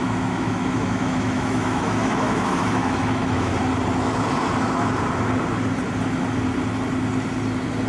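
Wheeled excavator's diesel engine running steadily with a constant low hum, while a soft hiss swells for a few seconds in the middle.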